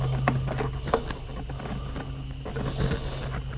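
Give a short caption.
Light, scattered clicks and scrapes of fingers prying rubber intake-port gaskets loose from a GM 3.6 LLT V6 cylinder head.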